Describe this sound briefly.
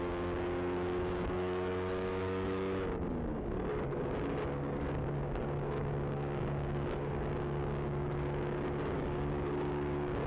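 Lambretta GP scooter's single-cylinder two-stroke engine running on the move.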